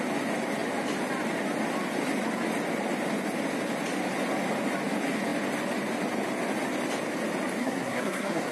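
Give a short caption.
Tea-factory processing machinery running: a loud, steady, continuous rattling din with faint scattered ticks.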